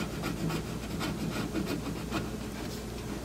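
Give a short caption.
Graphite pencil scratching on paper in a faint, continual run of short sketching strokes.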